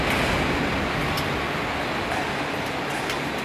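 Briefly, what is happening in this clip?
Hydraulic injection molding machine running with a loud, steady mechanical noise, and a few light clicks.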